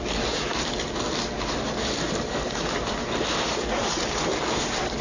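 Rustling and scraping of a cardboard box being handled and opened by hand, with small irregular crinkles and taps.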